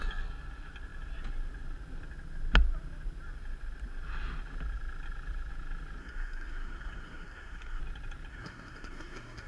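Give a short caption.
Sport quad engine running low and steady.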